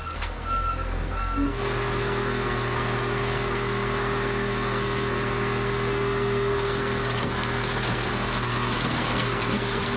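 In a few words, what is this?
heavy machinery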